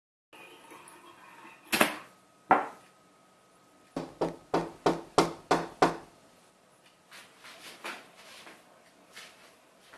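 Knocking in a small room after a moment of silence: two knocks, then a quick even run of about seven knocks.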